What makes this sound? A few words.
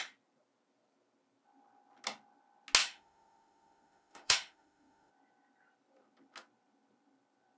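magnetic balls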